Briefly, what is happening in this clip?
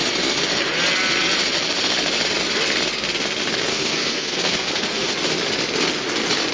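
A full line of two-stroke motocross bikes running and revving together at the starting gate, a dense, rattly din of many engines blipping their throttles.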